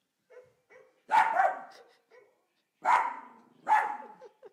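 Small dog barking: three loud, sharp barks, the first about a second in and two more close together near three and four seconds in, with a few faint short sounds between.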